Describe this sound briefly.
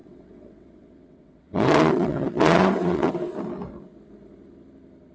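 Ford Mustang GT's 5.0-litre V8 free-revving through its factory active exhaust with the resonators deleted.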